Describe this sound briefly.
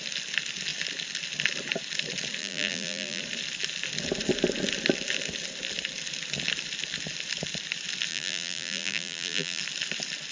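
Underwater sound heard through a camera housing.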